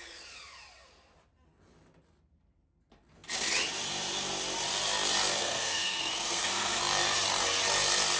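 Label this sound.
angle grinder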